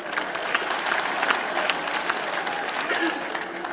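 Large audience applauding in a hall: many claps blending into a faint, even patter.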